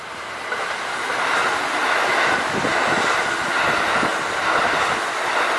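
Kintetsu Osaka Line electric train passing close by. Its wheel and motor noise builds over the first second and a half and then stays loud and steady, with a run of wheel knocks over rail joints around the middle.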